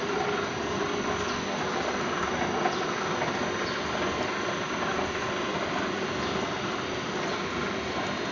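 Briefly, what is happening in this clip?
Aluminium welding wire drawing machine running steadily, winding wire onto its take-up spool: a constant machine drone with a steady hum and a high whine.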